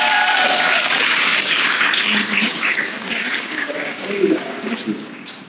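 Audience applauding, with a few voices calling out over it; the clapping dies away near the end.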